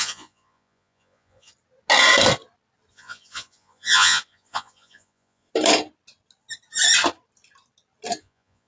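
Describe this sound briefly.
A small knife cutting raw onion and green chillies held in the hand, a long irregular series of short crisp cuts, with pieces dropping into a steel plate of water.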